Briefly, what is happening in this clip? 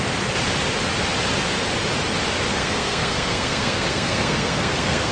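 A large waterfall's torrent crashing steadily into its pool, a loud unbroken rush of water with no change in level.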